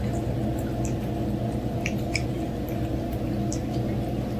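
Cat licking a lickable paste treat from a squeeze tube: faint, scattered wet clicks over a steady low hum.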